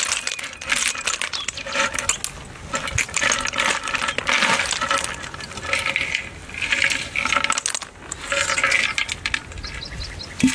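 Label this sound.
snail shells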